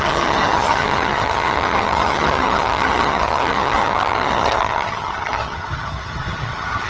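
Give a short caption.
A Kintetsu electric train passing close by at speed.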